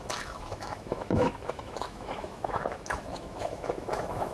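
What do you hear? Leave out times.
Mouth sounds of a person eating chicken adobo and rice by hand: chewing.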